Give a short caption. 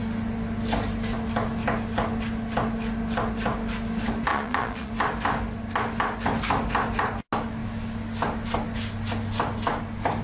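Restaurant kitchen work: dishes and utensils clatter in quick runs of clicks and knocks over a steady ventilation hum.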